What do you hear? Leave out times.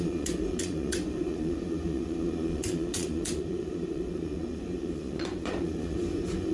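Steady low drone of a running blacksmith's forge, with scattered light metallic clicks and clinks.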